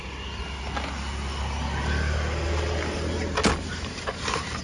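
Hatchback tailgate of a small car being opened by hand, with a steady low rumble throughout and one sharp click about three seconds in.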